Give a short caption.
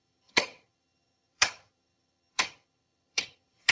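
One person clapping hands, about nine claps.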